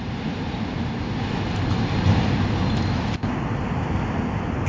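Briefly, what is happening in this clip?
Steady low rumble of distant city traffic.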